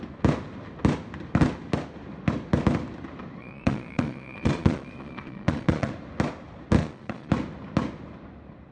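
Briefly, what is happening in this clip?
Fireworks display.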